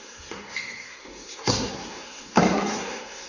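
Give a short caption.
Boxing sparring: about five dull thuds of gloved punches landing and feet striking the ring floor.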